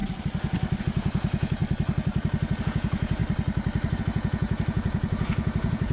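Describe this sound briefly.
Motorcycle engine running steadily at low speed as the bike is ridden over rough, cracked ground.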